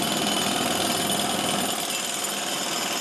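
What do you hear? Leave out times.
Pneumatic jackhammer hammering steadily without a break, over the general noise of a busy city street.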